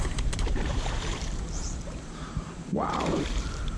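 Hooked largemouth bass splashing and thrashing at the surface during the fight, with a few sharp splashes near the start over a steady hiss.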